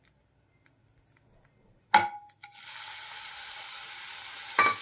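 Spice paste dropped from a steel bowl into hot mustard oil in a frying pan: a sharp metallic clink about two seconds in, then a steady sizzle as the paste fries, with a second knock near the end.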